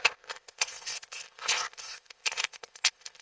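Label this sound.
drill press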